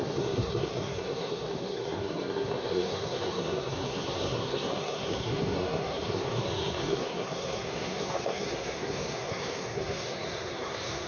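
Cessna 208 Grand Caravan's turboprop engine and three-blade propeller running at taxi power as the plane taxis past. It is a steady drone with a high turbine whine over it that swells and fades a little.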